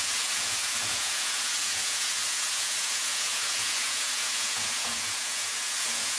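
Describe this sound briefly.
Stir fry of noodles, tofu and vegetables with soy-based sauce sizzling steadily in a hot non-stick stir-fry pan while being stirred, with soft knocks of the utensil against the pan.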